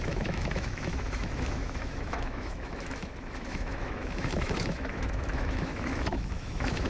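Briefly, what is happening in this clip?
Mountain bike ridden fast down a packed-dirt trail: a steady rush of wind and tyre noise, heaviest in the low end, with scattered clicks and rattles from the bike over bumps.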